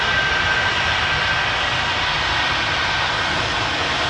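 Boeing 737 MAX 8's twin CFM LEAP-1B jet engines running at taxi power: a steady jet rumble with a high whine that fades about two seconds in.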